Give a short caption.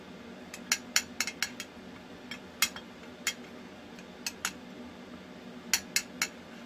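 Irregular sharp clicks and clinks, some in quick clusters, from a conical glass flask knocking against the steel pan of a hot water bath, over a steady low hum.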